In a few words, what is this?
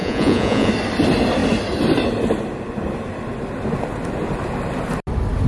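freight train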